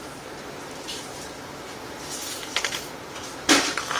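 A metal spoon scraping and knocking inside a small plastic funnel as the filling is pushed down into a balloon: a few faint clicks, then one louder knock near the end.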